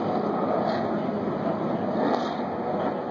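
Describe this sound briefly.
Many race car engines running at idle together on the starting grid, blending into one steady mixed engine noise.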